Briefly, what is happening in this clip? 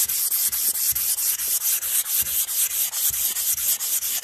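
Hand sanding of a linen micarta knife handle with a strip of 240-grit wet-and-dry abrasive paper pulled rapidly back and forth around it, shoe-shine style: a steady rasping rub of quick, even strokes.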